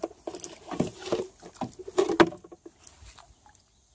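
Hooked rock bass thrashing and splashing at the water's surface beside a canoe as a landing net is dipped in around it. The splashes come in a ragged run, loudest a little past two seconds in, and die away about three seconds in.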